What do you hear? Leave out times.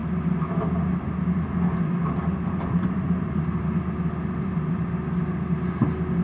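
Tata Hitachi crawler excavator's diesel engine running steadily as the machine digs, with a constant low hum.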